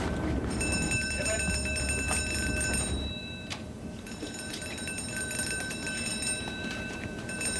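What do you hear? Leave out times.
Ship's alarm bell ringing steadily, the signal for the crew to go to their emergency stations.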